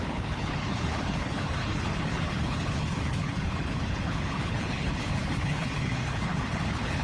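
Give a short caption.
Cars of a CSX manifest freight train rolling past, a steady low rumble of steel wheels on the rails.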